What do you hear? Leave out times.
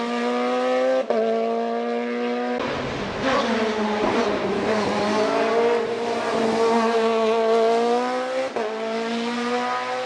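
Norma M20 F racing prototype's engine at high revs, its pitch climbing hard through each gear and dropping sharply at every shift, over and over as the car climbs.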